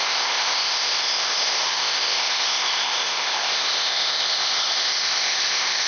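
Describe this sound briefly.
Model railway freight train running along the track.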